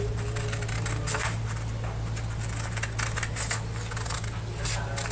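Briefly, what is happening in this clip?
Scissors snipping through manila paper, a series of faint short cuts along a curved pattern line.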